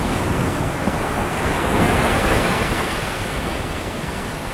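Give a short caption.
Ocean surf.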